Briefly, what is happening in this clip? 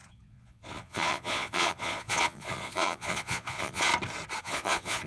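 Fine-tooth hand saw cutting a trim strip in a plastic miter box.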